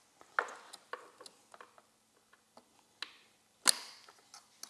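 Irregular small plastic clicks and snaps as wiring connectors are pried loose from the back of a motorcycle's gauge pods with a small screwdriver, their locking tabs lifting to release the plugs; one sharper snap about three and a half seconds in.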